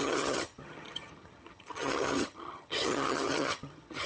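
Close-miked eating of pumpkin-sauce pasta: four short noisy bursts, one at the start and three more in the second half.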